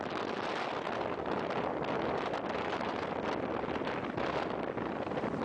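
Wind buffeting the microphone in a moving open beach buggy: a loud, gusty rush with the buggy's running noise underneath.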